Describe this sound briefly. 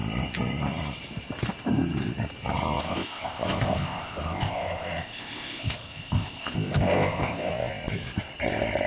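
Low, drawn-out growls and roars come and go, with insects trilling steadily behind them.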